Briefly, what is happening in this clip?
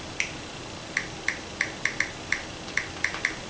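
Samsung Galaxy Tab E 9.6 playing its short keypress click sounds through its speaker as the on-screen keyboard is tapped: about two dozen faint, pitched ticks at an uneven typing pace.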